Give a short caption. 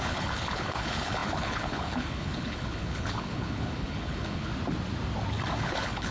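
A hooked channel catfish thrashing at the surface beside a kayak.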